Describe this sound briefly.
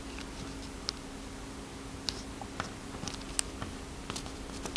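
A square of origami paper being folded by hand on a tabletop: scattered short rustles, crinkles and sharp clicks as flaps are turned and creases pressed flat. A steady low hum runs underneath.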